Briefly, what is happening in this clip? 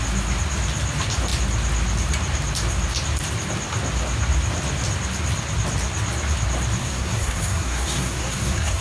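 Light rain falling steadily.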